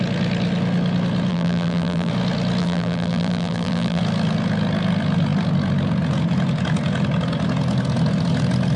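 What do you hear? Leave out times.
Allison V-1710 V-12 engine of an Ilyushin IL-2 Sturmovik running at low power with its propeller turning as the aircraft taxis.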